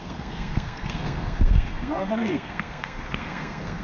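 A single short low thump about one and a half seconds in, over faint rustling and a few light ticks.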